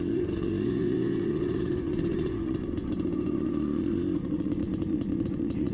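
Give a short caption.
Dirt bike engine running as the bike is ridden.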